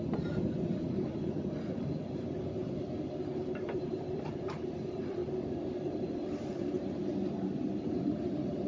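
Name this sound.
wok burner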